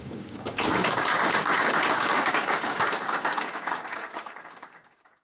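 Audience applauding, beginning about half a second in and fading away near the end.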